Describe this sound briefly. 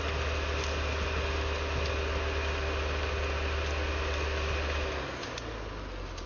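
LKT 81 Turbo skidder's diesel engine running steadily under load with a steady whine, winching a thick fir log up the slope.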